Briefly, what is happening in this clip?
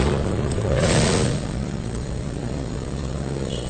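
Street traffic.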